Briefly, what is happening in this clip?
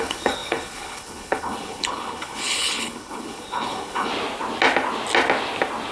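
Close-miked eating sounds: wet clicks and smacks from chewing and from fingers working rice and mutton curry on a plate.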